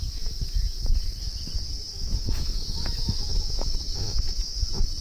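Footsteps on the gravel ballast of a railway track, irregular steps over a steady high-pitched drone of insects.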